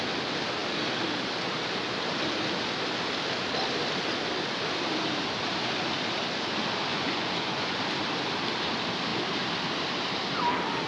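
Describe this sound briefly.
Fast river water running over rocks in shallow rapids, a steady, unbroken rush.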